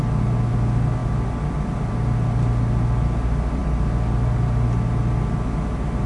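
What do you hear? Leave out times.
Steady low background hum with an even hiss over it, and no distinct events.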